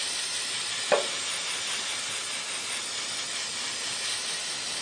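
Aerosol brake cleaner spraying in a steady hiss, washing brake fluid off steel brake lines and nearby parts.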